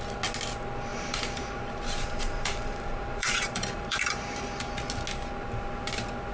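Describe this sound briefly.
Sterling silver wire clicking and ticking as a long half-round wire is wrapped by hand in coils around square wires: scattered light clicks.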